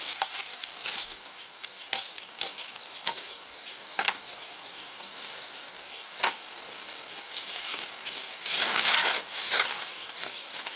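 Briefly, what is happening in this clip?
Wood being worked by hand: irregular runs of rough rubbing and sawing strokes with short pauses between them.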